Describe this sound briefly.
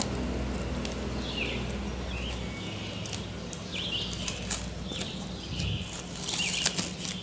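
Clear plastic stretch wrap being pulled and peeled off a seedling's polybag, crinkling and rustling in irregular bursts, with short sharp crackles as it comes loose.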